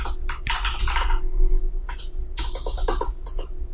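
Computer keyboard typing: irregular clusters of quick keystrokes over a steady low hum.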